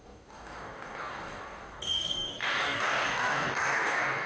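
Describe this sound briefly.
Table tennis rally: a celluloid ball clicking off paddles and bouncing on the table in quick succession.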